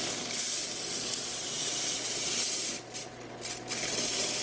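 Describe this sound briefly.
Drill press running with a spindle sanding drum, the drum rasping against the inside of a sheet-metal cylinder in three long passes to roughen its inner wall.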